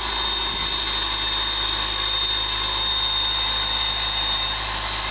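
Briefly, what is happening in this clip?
The John Deere four-cylinder diesel engine of a 1997 Ingersoll Rand 185 portable air compressor idling steadily.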